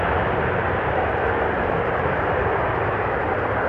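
Soko J-22 Orao attack jet's twin turbojet engines at takeoff power as it rolls and lifts off, a steady rushing noise with no distinct whine.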